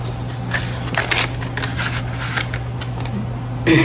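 Paper banknotes and a kraft-paper envelope rustling and brushing as a stack of bills is handled and slid into the envelope, in short scattered strokes. Near the end, a brief louder throat-clearing sound.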